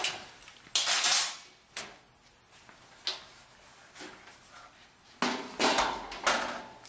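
Sheet-metal clunks and rattles from the steel top lid and panels of a Speed Queen washer extractor being opened and handled: a loud rattle about a second in, a couple of single knocks, then a longer clatter near the end and two sharp clicks.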